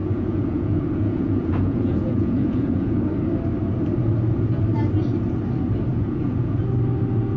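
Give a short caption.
Valmet-Strömberg MLNRV2 tram heard from inside the car as it runs along street track.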